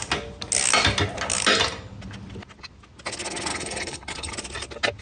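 Hand ratchet clicking in short runs, with a few scrapes of metal on metal, as concrete anchor bolts are run down snug on a car lift post's base plate.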